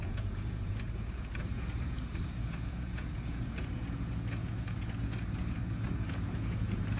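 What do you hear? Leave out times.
A small engine running steadily with a low hum, with many faint clicks and ticks over it.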